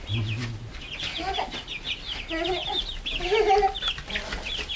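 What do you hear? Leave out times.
A flock of hens clucking as they are chased around a coop, a steady stream of short high calls.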